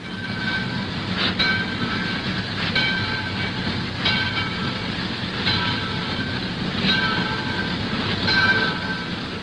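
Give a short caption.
A train running on rails.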